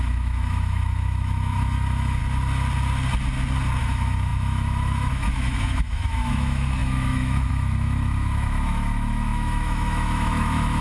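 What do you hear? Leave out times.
Yamaha TDM 900's parallel-twin engine running under way, its revs rising and falling through the curves, with a few brief dips in the sound.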